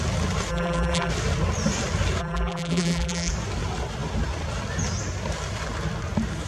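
Forest ambience: a steady background hiss, with a short high chirp repeated four times, about every second and a half.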